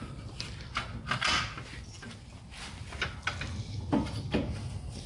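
Metal clicks and clunks from a new wheel hub bearing assembly being handled and seated against a Scion xB's drum-brake backing plate, with one sharp knock just under one and a half seconds in and two duller knocks later on.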